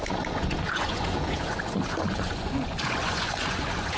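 Steady low rumble of water and wind around a small boat on the sea, with a few faint, distant voices and light knocks.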